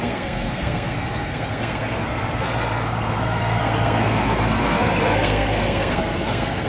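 Diesel engine of a loaded car-transporter lorry pulling away close by. Its low, steady note builds over the first few seconds and eases off about five seconds in.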